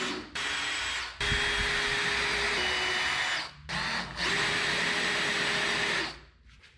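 DeWalt cordless drill running in five bursts, each half a second to two seconds long with brief pauses between, with a steady motor whine. It is boring pilot holes in pine boards for 2-inch screws.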